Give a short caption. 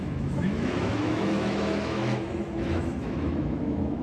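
Truck engine revving up and down several times, its pitch rising and falling as it accelerates and eases off.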